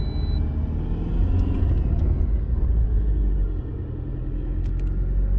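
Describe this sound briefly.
Car engine and road noise heard from inside the moving car: a steady low rumble with engine hum.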